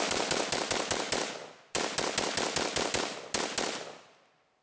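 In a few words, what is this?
rifle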